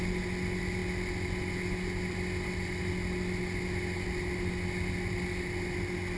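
Motorboat engine running at a steady towing speed, a constant hum over the rushing of the wake and wind. A single sharp click sounds near the end.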